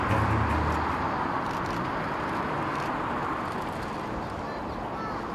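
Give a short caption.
Airbus A380's four Rolls-Royce Trent 900 turbofans running at taxi power.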